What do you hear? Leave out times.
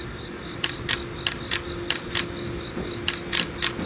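Electric train creeping slowly past, its wheels giving sharp clicks and knocks over rail joints in irregular runs.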